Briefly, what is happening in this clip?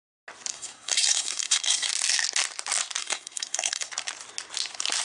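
Foil Pokémon booster pack wrapper being torn open and crinkled by hand.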